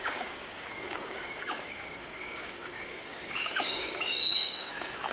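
Forest insects, crickets or cicadas, keep up a steady, finely pulsing high-pitched drone, with scattered light clicks and snaps. A few short high chirps come about two-thirds of the way in.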